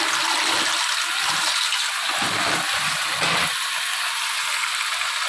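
Water rushing steadily, with a brief louder burst about three seconds in.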